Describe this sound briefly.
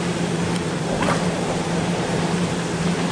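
Pump hose drawing fermented grape skins out of a stainless steel tank: a steady pump hum under a continuous rushing suction noise.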